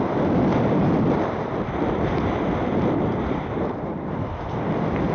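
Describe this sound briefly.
Fast mountain-bike descent on a dry dirt trail.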